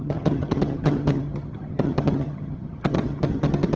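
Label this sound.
fireworks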